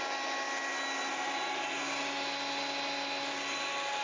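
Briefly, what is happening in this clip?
Parkside PADM 1250 A1 planer-thicknesser running: a steady, high electric-motor whine with the rushing noise of the cutterhead planing a board fed through it.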